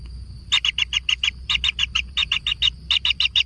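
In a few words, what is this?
kingfisher chick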